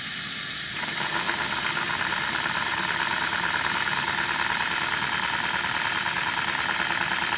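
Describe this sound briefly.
Accucraft Peckett live-steam model locomotive hissing steam on a bench test.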